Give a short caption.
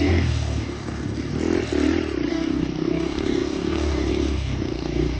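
Suzuki dirt bike engine running while riding, holding a steady note that is broken a few times by changes in throttle.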